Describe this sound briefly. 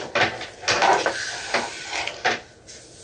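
Flat iron being handled and drawn through hair.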